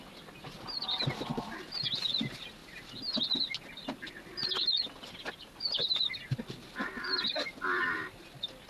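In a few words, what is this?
bird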